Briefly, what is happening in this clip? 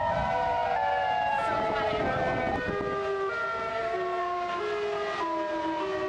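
Outdoor warning sirens wailing: several tones overlap and slide slowly up and down out of step with one another.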